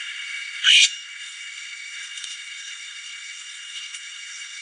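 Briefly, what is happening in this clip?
Spotted towhee and scrub jay feeding on scattered seed.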